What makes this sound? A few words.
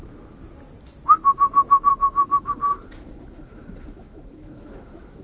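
whistling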